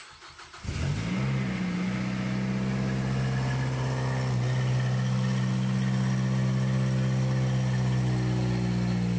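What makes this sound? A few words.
car engine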